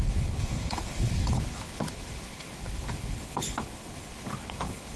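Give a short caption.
Handling noise as the camera is moved about: a few scattered sharp clicks and knocks.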